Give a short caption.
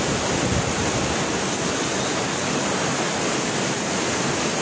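Heavy rain pouring down in a thunderstorm: a steady, dense hiss.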